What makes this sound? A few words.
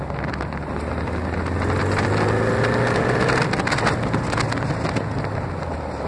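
go-kart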